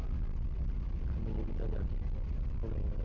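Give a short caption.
Airbus A380 engines and rushing air heard inside the passenger cabin as a loud, steady low rumble.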